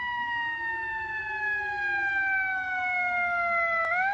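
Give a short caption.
Ambulance emergency sirens on a call.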